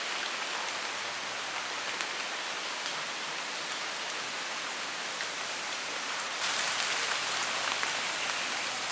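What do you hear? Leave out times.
Rain falling on rainforest foliage.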